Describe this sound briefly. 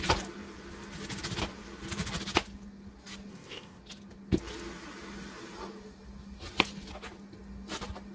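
Handling noise from preparing food on a thin plastic cutting mat: an onion and a kitchen knife are set down and moved about, giving scattered knocks and taps.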